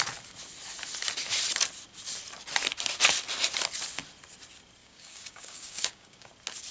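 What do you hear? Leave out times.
Paper rustling and crinkling as the pages, pockets and tags of a handmade paper junk journal are handled and turned.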